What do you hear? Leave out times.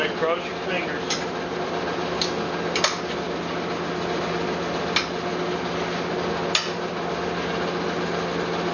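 Metal clanking on a steel welding table as hot steel plates are set down and a heavy angle iron is laid over them and clamped with locking C-clamps.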